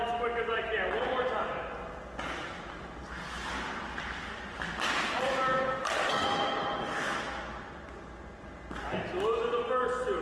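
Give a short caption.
A man talking through most of it, broken by several sharp knocks of a hockey stick striking a puck on the ice.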